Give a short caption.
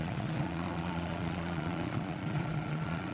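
Small garden tractor engine running hard and steady under load while pulling a weighted sled.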